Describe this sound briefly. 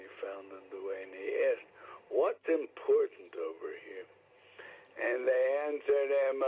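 Only speech: a voice talking over a narrow, telephone-like line.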